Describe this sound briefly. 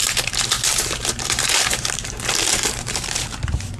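Foil wrappers of trading-card packs crinkling and tearing as the packs are ripped open by hand, in irregular bursts of crackle.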